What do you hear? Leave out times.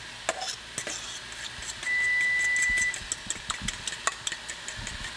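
Metal spoon stirring thick chili sauce in a stainless steel bowl, with many quick small clicks of the spoon against the steel, over a steady sizzle of frying.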